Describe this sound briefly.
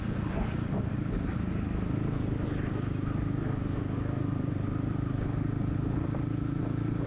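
Yamaha XSR155's single-cylinder engine running at a fairly steady pace while riding in city traffic, heard from the rider's helmet, with a little change in engine pitch along the way. Surrounding traffic noise runs underneath.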